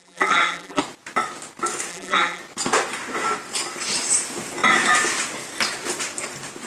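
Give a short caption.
A metal utensil clinking and scraping against a glass mixing bowl as a thick sugar-and-butter icing is stirred by hand: irregular strikes, many with a short glassy ring.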